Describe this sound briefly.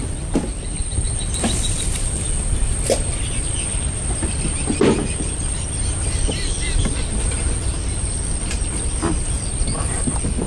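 Open-air ambience on the water: faint bird chirps, a thin steady high whine and a low rumble of wind, broken by a few sharp knocks.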